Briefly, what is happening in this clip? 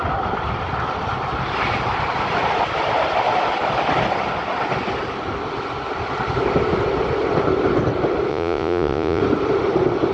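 Historic Centoporte passenger carriage in motion, heard from on board: a steady rumble of wheels on rail with irregular clicks and knocks from the track.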